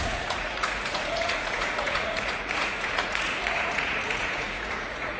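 Arena audience applauding, many separate claps over a steady patter of clapping that slowly fades near the end. A dull thump comes right at the start.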